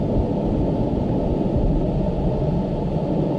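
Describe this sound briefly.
Steady low rumbling noise with little above it and no clear voices or game sounds: a fault in the recorded audio.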